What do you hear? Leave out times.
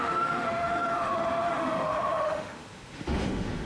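Sound-designed monster roar for a fictional dragon.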